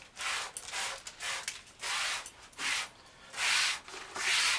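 Sponge scrubbing dry clay dust off a tabletop in a string of short, uneven back-and-forth strokes, a rough rub with each stroke about twice a second.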